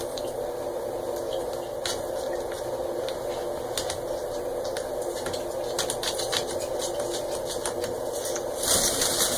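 Water running in a tiled shower stall, a steady rush with scattered drips and clicks, and a brighter burst of spray-like hiss about nine seconds in.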